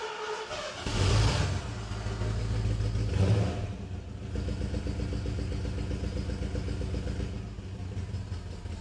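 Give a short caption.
1985 Ford Mustang GT's 5.0 V8, on its stock exhaust, starting cold after two months of standing.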